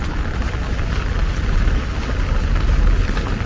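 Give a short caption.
Steady rain falling on wet brick paving, an even hiss.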